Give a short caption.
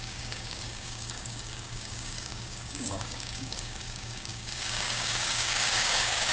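Thin salmon pieces frying in oil in a skillet, a quiet sizzle.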